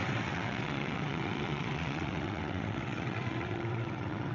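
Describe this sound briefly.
Motorcycle engines and road traffic running steadily, with a motorcycle riding past.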